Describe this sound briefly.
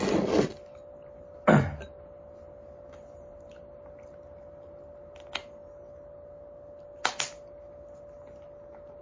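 Tableware handling at a meal.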